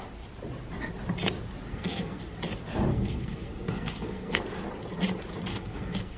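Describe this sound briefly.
Small bench vise being worked by hand, its screw handle turned to move the sliding jaw: metal rubbing with a string of irregular sharp metallic clicks.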